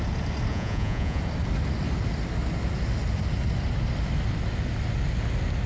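Wind buffeting the phone's microphone: a continuous, uneven low rumble.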